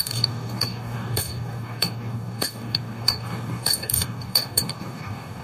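Sharp, ringing metal-on-metal clinks, about ten of them, roughly one every half second and a little quicker near the end: a steel rod tapping against the steel sleeve being fitted into a hydraulic breaker's body.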